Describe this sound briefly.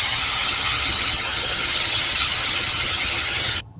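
Aerosol parts cleaner hissing from a spray can as it washes metal filings off steering-shaft U-joint parts: a quick run of short bursts.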